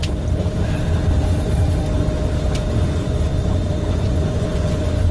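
Boat under way: a steady low rumble of wind and water rushing past the hull, with a faint steady hum underneath. There is a brief louder low bump near the end.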